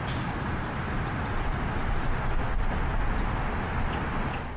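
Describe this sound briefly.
Loud, uneven outdoor rumble, heaviest in the low end.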